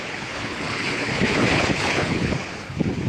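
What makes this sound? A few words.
ocean waves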